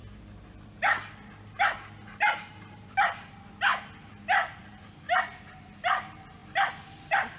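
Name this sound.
dog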